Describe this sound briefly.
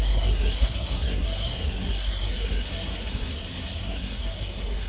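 Freight train's diesel locomotive air horn sounding the grade-crossing signal: long, long, short, long, each blast a chord of several notes. Under it.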